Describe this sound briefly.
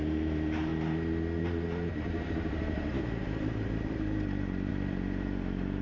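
Honda CBR600RR's inline-four engine at low speed. Its pitch creeps up.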